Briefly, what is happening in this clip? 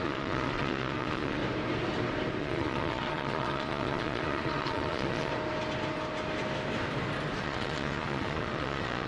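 Norfolk Southern double-stack intermodal well cars rolling past close by: a loud, steady rumble and clatter of steel wheels on rail.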